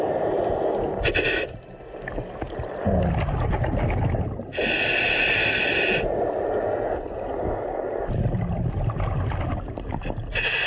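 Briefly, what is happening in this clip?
Scuba diver breathing underwater through a regulator.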